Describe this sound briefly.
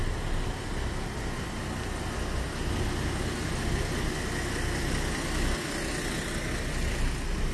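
Street traffic: a city bus's engine running as it passes close by, with cars moving on the road.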